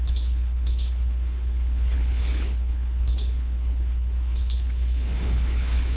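Computer mouse button clicks: four pairs of quick clicks, a second or two apart, over a low steady electrical hum.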